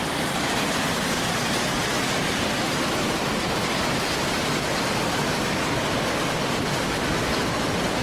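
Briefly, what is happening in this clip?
Steady, even wash of city street traffic noise, with no single vehicle standing out.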